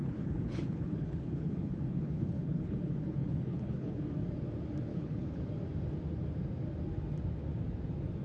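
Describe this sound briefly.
Steady low rumble and hum of a Boeing 787-8 Dreamliner's cabin, heard from inside the cabin.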